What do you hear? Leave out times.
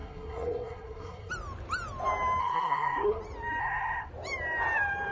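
Pinscher puppy crying for its absent mother: a long series of high whimpering yelps and howls, most sliding downward in pitch, coming in two dense bouts after a quieter start.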